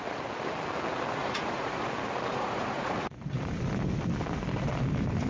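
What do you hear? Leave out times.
Heavy summer shower pouring down steadily.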